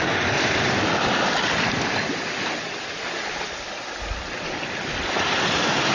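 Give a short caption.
Gentle surf washing up onto a sandy beach in small waves.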